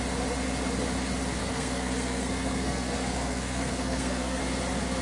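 A boat's engine running steadily, heard from on board: a constant low drone with a steady hum and no change in speed.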